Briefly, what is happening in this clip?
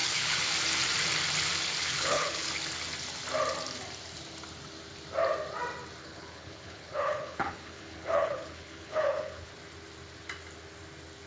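Tomato and green-chilli gravy hitting hot oil in a kadhai: a loud sizzle that starts suddenly, swells.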